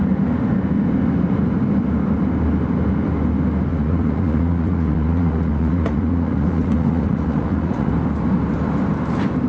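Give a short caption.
Steady low rumble and rush of an E5 series Shinkansen running, heard inside the passenger cabin. A few faint clicks sound over it.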